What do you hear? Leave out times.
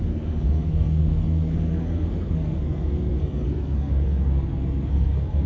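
Car road and engine noise heard inside the cabin while driving.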